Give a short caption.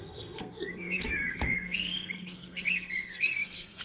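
Small aviary birds, finches and canaries, chirping throughout, with a few sharp clicks.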